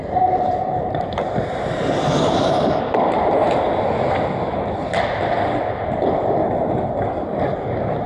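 Pickup ice hockey: skate blades scraping across the ice, with several sharp clacks of sticks and puck, the loudest about three seconds in.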